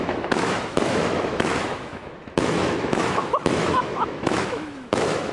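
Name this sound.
fireworks battery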